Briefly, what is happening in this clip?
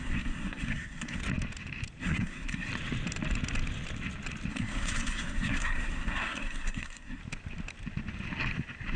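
Commencal Meta SX2 full-suspension mountain bike descending a dirt trail at speed, heard from a camera on the bike: tyres rumbling on the dirt and the bike rattling and knocking over bumps, with wind buffeting the microphone.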